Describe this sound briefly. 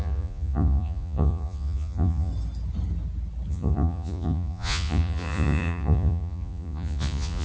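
Rustling of juniper foliage and small clicks and knocks as the bonsai's branches are bent and positioned by hand, over a steady low hum.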